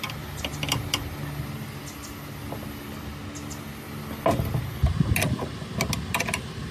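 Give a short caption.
Metal parts clicking and knocking as the saw's electric motor is put back together by hand.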